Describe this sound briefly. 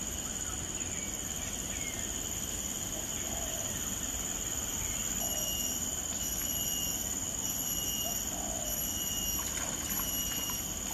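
Outdoor wetland background.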